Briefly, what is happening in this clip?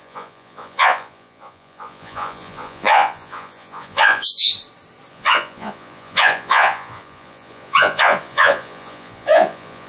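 Dogs barking in play, an Airedale Terrier and a Kerry Blue Terrier puppy: short sharp barks in irregular runs.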